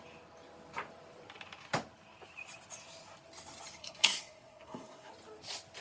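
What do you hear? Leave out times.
Kitchen clatter: a handful of sharp clinks and knocks of dishes and utensils being handled.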